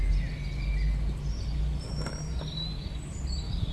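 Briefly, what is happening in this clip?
Small birds chirping and calling in short, rapid phrases over a steady low outdoor rumble, with a few soft knocks.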